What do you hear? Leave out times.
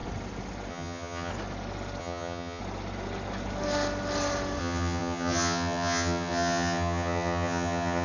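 John Deere F935 front mower's small diesel engine running under load while its front loader works snow.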